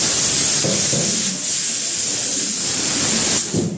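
A loud, steady, high-pitched hiss like escaping steam, which starts abruptly and cuts off just before the end.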